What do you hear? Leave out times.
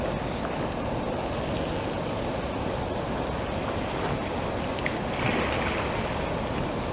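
Steady outdoor rushing noise with a few faint crackles here and there.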